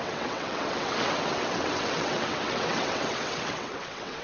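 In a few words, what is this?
ocean waves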